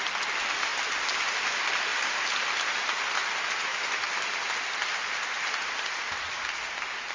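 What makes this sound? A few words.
applause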